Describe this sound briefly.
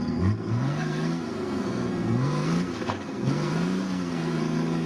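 A modified off-road truck's engine revving hard in repeated surges under load as it climbs a steep dirt bank with its wheels spinning.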